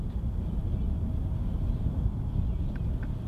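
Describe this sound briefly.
Steady low rumble of wind on the microphone over the faint drone of a distant light aircraft's engine as the plane rolls along the runway.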